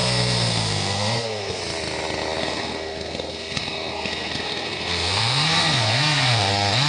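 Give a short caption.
Petrol chainsaw pull-started.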